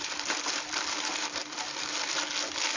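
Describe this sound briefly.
Clear plastic bag crinkling and crackling continuously as it is handled and worked open.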